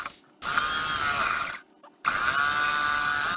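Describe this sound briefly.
Reciprocating saw (Sawzall) cutting into the wooden hive box in three bursts.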